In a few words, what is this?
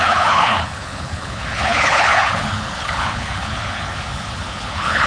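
car passing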